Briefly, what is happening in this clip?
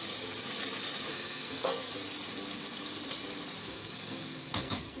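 Mutton and masala sizzling in an aluminium pressure cooker as a glass of water is poured in, a steady hiss.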